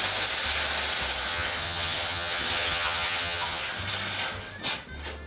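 Hot water being poured into dry-roasted semolina in a hot stainless steel kadai, sizzling loudly while a steel ladle stirs it. The hiss dies away about four seconds in, followed by a short knock.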